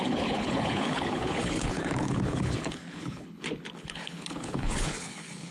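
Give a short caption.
Water rushing along the hull of a pedal-drive fishing kayak as it moves.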